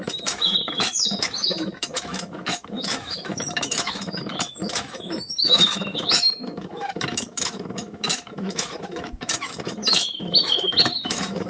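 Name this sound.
hand pump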